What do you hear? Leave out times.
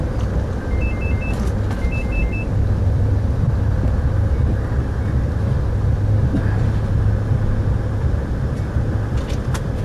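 Steady low rumble of an Amtrak California Zephyr passenger car in motion, heard from inside the car, with a few faint clicks.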